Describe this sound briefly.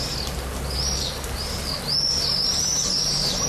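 Birds chirping.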